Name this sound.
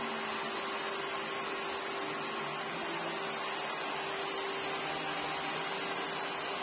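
water pump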